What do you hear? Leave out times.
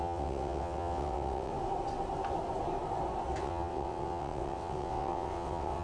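Gas stove burners under a row of claypots burning with a steady rushing noise, with a few faint clinks of a metal spoon.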